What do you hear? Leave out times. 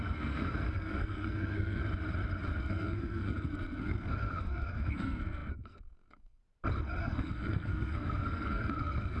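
Engine of a small snow-plowing machine running steadily under load as it pushes through deep snow.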